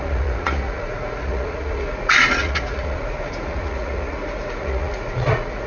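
Metal spoon clinking against an aluminium pot and a glass bowl as kheer is spooned out: a faint click, one sharp loud clink about two seconds in and a softer one later, over a steady low hum.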